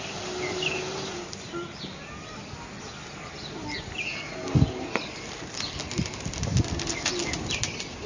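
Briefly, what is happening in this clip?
Dry-grass tinder bundle catching fire from a hand-drill ember: soft puffs of breath blown into it.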